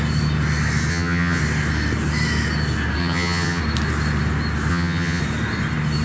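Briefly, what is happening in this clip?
Birds calling and chirping throughout, over a steady low hum and a thin, steady high-pitched tone.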